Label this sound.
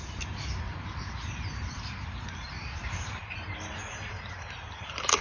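chip crunching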